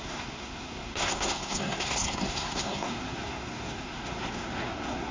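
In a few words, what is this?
chain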